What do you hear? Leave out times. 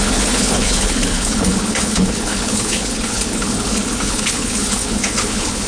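Egg-crepe batter and raw eggs sizzling steadily on a hot flat-top griddle while a metal scraper spreads them.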